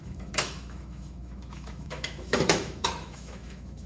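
Clicks and knocks of a small plastic card-reader box and its cables being handled and fitted inside a vending machine door: one sharp click about half a second in, then a quick cluster near the middle. A steady low hum runs underneath.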